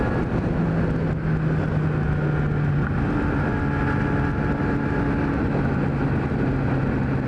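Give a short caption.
Kawasaki Z1000's inline-four engine running through a 4-into-1 aftermarket exhaust with its baffle fitted, heard from the saddle while cruising, with wind noise on the microphone. The engine note holds steady and steps to a new pitch a few times.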